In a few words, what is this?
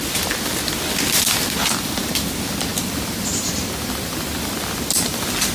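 climbing spurs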